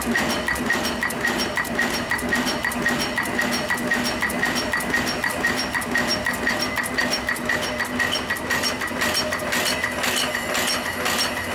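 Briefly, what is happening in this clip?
Sacma SP25/U four-die progressive cold header running.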